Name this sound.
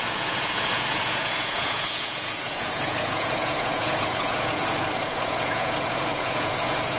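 car engine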